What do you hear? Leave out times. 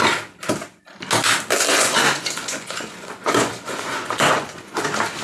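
Clear packing tape being peeled off a small cardboard box and the flaps pulled open: a string of irregular crackling rips and rustles with short pauses between them.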